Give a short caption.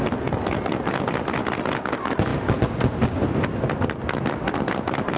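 Fireworks display: a dense, continuous barrage of aerial shell bursts with rapid sharp pops and bangs running together.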